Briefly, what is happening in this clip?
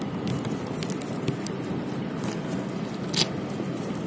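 A whelping dog licking, a run of small wet smacks and clicks.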